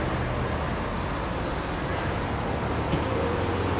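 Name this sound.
traffic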